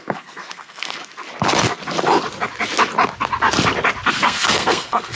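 Alaskan Malamute panting rapidly, starting about one and a half seconds in: the dog is hot and panting to cool down.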